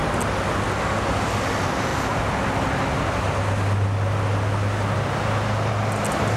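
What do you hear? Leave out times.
Boeing 737-800's CFM56-7B turbofan engines at takeoff thrust during the takeoff roll.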